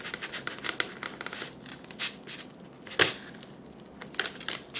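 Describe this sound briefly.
Crinkly plastic food packaging handled up close: a clear plastic sushi tray and its film wrapper crackling, tearing and scratching as a sushi roll is unwrapped.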